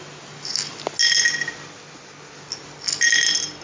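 Dried rajma (kidney) beans tipped from small plastic cups onto a plate, clinking and ringing as they land, in two short bursts: one about a second in and another about three seconds in.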